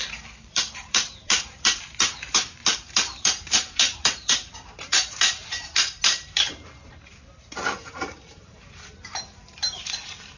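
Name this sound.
hammer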